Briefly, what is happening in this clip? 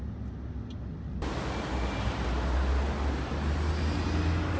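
Steady low road and engine rumble heard from inside a moving car, with a few faint clicks.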